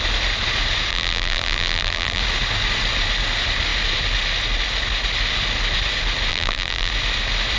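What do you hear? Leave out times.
BMW R1200GS boxer-twin motorcycle engine running low and quietly while crossing a junction.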